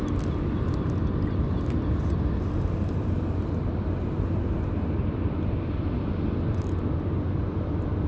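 Steady low rumble of distant machinery, with a faint constant hum under it.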